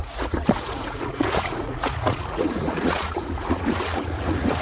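Shallow water splashing and sloshing in quick irregular bursts, with wind rumbling on the microphone.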